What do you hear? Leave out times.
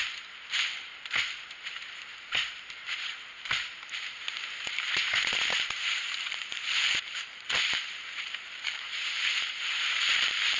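Machete chopping at the base of a small pine sapling.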